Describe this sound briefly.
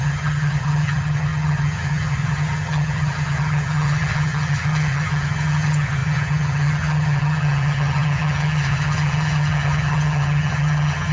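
Tractor engine running steadily, heard close from on board the vehicle.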